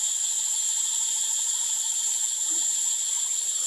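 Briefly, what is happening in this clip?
Steady insect chorus.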